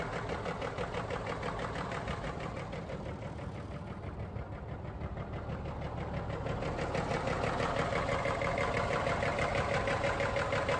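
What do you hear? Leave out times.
Cummins 400 inline-six diesel engine of a 1984 Freightliner semi idling steadily, heard close up in the open engine bay.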